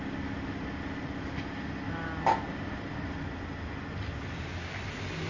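Steady hum of a car-wash vacuum machine running, with one sharp knock about two and a half seconds in. Near the end a tone rises and then holds.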